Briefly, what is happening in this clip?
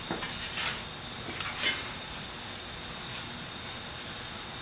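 Clamps on a homemade angle-iron sheet metal brake being loosened and moved back: irregular metallic knocks, clanks and clicks, some ringing briefly.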